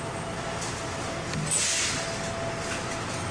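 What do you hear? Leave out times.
Inside the cab of a Hanshin 'akadō' red-bodied electric train creeping into a terminus platform and stopping: a steady low hum with a constant whine.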